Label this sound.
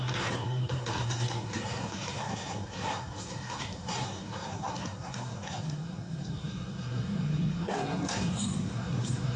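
ladle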